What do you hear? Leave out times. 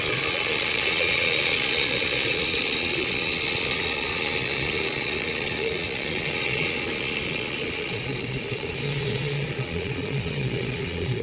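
Boeing 787-9 Dreamliner's jet engines running as the airliner rolls along the runway.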